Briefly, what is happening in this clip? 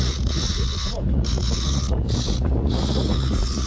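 Conventional fishing reel being cranked against a hooked kingfish, its gears ratcheting and clicking, with wind buffeting the microphone.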